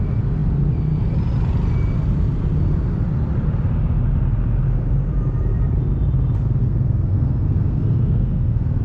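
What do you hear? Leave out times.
Steady traffic noise on a busy city street: a continuous low rumble of passing vehicles, without a break.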